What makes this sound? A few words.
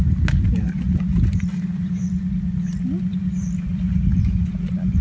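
engine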